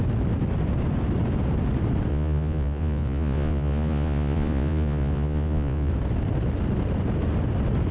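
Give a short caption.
Rans Coyote light aircraft in cruise flight: the engine and propeller run with a steady low drone, mixed with wind rushing over the microphone.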